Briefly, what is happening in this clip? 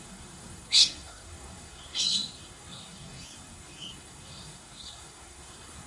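A bird calling.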